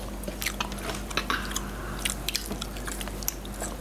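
Close-miked chewing of latiao, spicy Chinese gluten snack strips: irregular small mouth clicks, with no speech.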